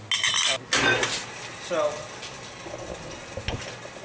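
Spun copper bowl and steel spinning chuck clinking together as they are handled, a quick run of sharp metallic clinks under a second in. A dull knock follows near the end.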